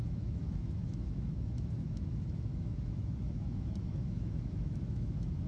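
Steady low rumble of cabin noise inside a jet airliner: engine and airflow noise, even in level throughout.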